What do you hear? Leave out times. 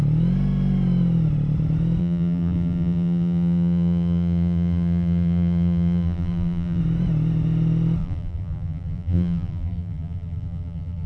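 Honda VF1000R's 1000 cc V4 engine, running on VF1000F-model carburetors with 145 main jets, ridden at low speed with the throttle opened and closed several times, the pitch rising and falling with each opening.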